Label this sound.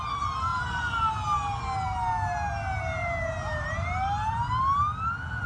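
police siren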